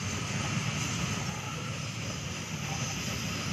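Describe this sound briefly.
Wheels of a long Babaranjang coal train's open coal wagons rolling past on the rails.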